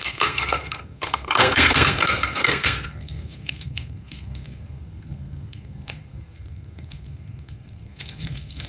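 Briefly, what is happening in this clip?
Thin plastic packaging being crinkled and torn open by hand, mixed with sharp clicks of hard plastic toy parts and a plastic surprise egg being handled. The sound comes in irregular bursts with short quiet gaps.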